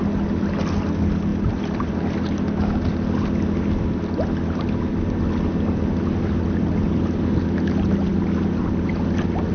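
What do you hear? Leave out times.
Boat engine running steadily.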